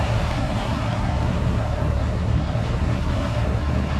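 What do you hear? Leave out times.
Steady low engine hum and road noise heard from inside a moving road vehicle.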